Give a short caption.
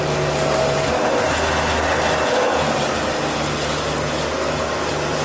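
Dyson ball upright vacuum cleaner running as it is pushed back and forth over a shag rug, its low hum shifting with the strokes.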